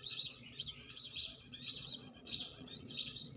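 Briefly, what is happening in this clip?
Dense, continuous chirping of small birds from a recorded bird-lure call (pikat) played through a small speaker to draw small birds to lime sticks.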